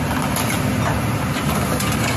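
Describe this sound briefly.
Mack LR rear-loader garbage truck running.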